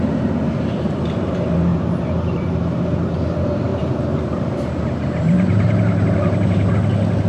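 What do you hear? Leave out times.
An engine running steadily with a low hum.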